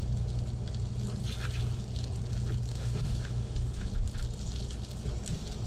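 A breaded piece of northern pike frying in hot melted butter in a skillet: a faint, crackling sizzle with scattered small pops. Soft rustling of fish being pressed into dry breading joins it, over a steady low hum.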